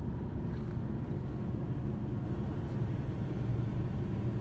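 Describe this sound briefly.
Isuzu six-cylinder diesel engine of a Hitachi ZX350LC-3 excavator running steadily, a continuous low engine rumble with a steady hum.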